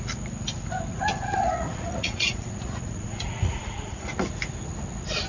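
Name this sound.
chicken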